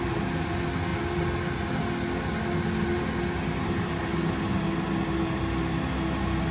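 Steady whir and hum of a kitchen exhaust fan running over the stove, even in level throughout.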